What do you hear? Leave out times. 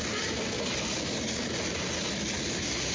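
Freight train tank cars rolling past close by: a loud, steady rumble and rattle of steel wheels on the rail.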